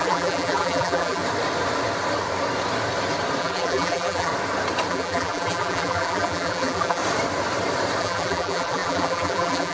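Tempoyak (fermented durian paste) frying in a wok with a steady sizzle, stirred with a wooden spatula that scrapes the pan now and then.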